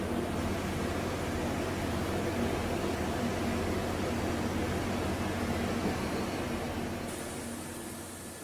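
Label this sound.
engine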